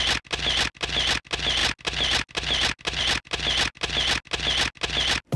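A rapid run of about a dozen short, scratchy mechanical swishes, two a second, each swelling and then cutting off sharply. A single low thump follows near the end.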